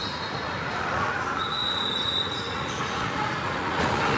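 Basketball gym din: crowd voices and basketballs bouncing on the hardwood, with two long high squeals in the first half, each lasting about a second.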